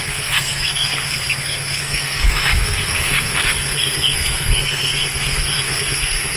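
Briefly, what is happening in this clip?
Insects trilling steadily: a fast pulsing high trill and a higher, thinner steady buzz.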